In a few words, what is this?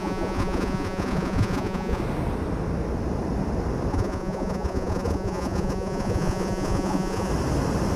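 weir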